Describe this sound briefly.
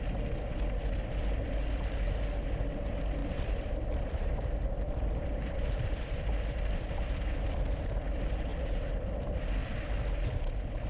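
Steady wind rush and rumble on the microphone of a mountain bike riding downhill at speed, mixed with the tyres rolling over a snowy, icy road.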